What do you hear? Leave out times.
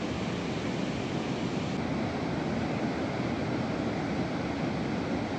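Steady rush of a large waterfall and the rapids below it in heavy, muddy flow.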